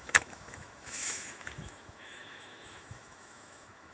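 A single sharp click about a third of a second in: a current clamp's push-fit BNC+ connector snapping home into the input socket of a PicoScope 4425A oscilloscope.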